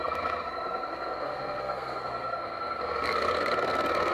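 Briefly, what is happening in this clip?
Motorcycle riding along a road, heard from the bike: engine running with a steady whine over a rush of wind and road noise.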